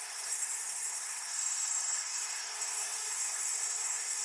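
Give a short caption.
MPCNC (Mostly Printed CNC) spindle running at full speed, its single-flute end mill cutting 6061 aluminium: a steady high whine with cutting noise. A lower tone comes and goes over it.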